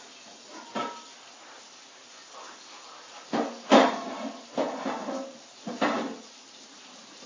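Ceramic bowl knocking and clinking on a plastic high-chair tray as a toddler's fingers dig into spaghetti: five or so short knocks, the loudest about three and a half seconds in.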